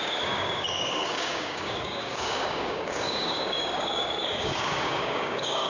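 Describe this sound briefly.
Badminton doubles rally: repeated sharp racket strikes on the shuttlecock and many short high squeaks from shoes on the court floor, echoing in a large sports hall, with voices in the background.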